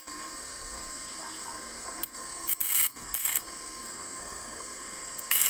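Stick (arc) welding on square steel tubing: the electrode is struck against the joint several times, giving short bursts of arc crackle and sputter. A steady high hiss runs behind.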